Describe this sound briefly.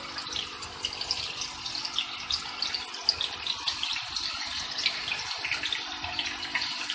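Marinated chicken pieces sizzling and crackling in hot oil in a frying pan.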